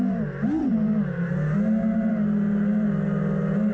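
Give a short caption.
FPV racing quadcopter's brushless motors and propellers buzzing, the pitch rising and falling quickly and often with the throttle.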